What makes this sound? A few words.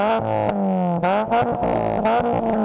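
car exhaust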